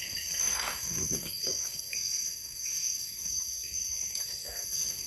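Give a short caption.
Night insect chorus of crickets and other insects.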